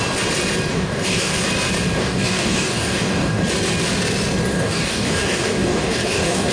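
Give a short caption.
Freight cars (covered hoppers and boxcars) of a long freight train rolling past.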